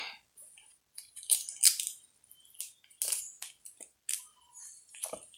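Kittens batting and biting at a feather: faint, irregular rustles and scratches, several a second.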